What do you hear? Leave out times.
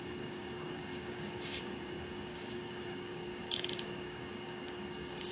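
Light handling on a work table.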